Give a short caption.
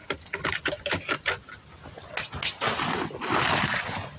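Gear being handled at a MOLLE backpack.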